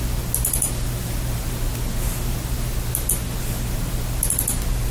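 Computer mouse buttons clicking in three quick clusters, about half a second, three seconds and four and a half seconds in, over a steady low electrical hum.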